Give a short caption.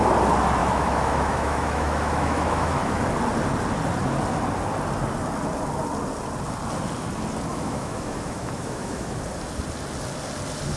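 Aquarama Stargate S111 rollover car wash gantry running a wash cycle: a steady hiss of water spraying onto a car, over the low hum of the machine's motors.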